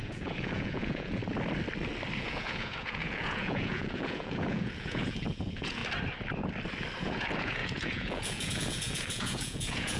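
Wind buffeting the microphone over the rumble and rattle of a mountain bike being ridden on a dirt singletrack. Near the end comes a quick run of sharp clicks.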